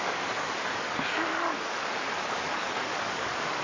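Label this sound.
rain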